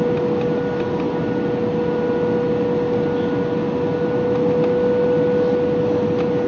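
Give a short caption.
Steady cabin noise of an Airbus A320 in its descent to land, heard inside the passenger cabin: an even rush of engines and airflow with a constant hum through it.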